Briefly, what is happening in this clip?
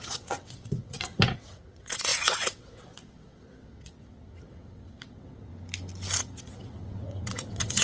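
A chef's knife trimming an onion on a plastic cutting board and its papery skin being torn and peeled off, in scattered cuts and scrapes.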